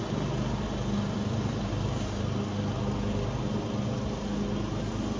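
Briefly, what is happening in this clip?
The small gasoline engines of a 12.5 hp Craftsman riding mower and a 13.5 hp Swisher 60-inch pull-behind mower running together while mowing long grass, a steady engine drone.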